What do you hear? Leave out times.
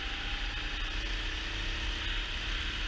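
Racing kart engine heard from the driver's seat at speed.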